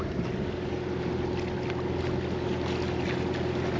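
Sailboat's engine running steadily as the yacht motors along, a constant hum under the rush of wind and water.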